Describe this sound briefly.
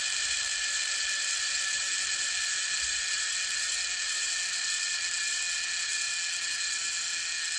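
Revox B710 cassette deck fast-rewinding a cassette: a steady, high whir of the transport and the spinning tape reels.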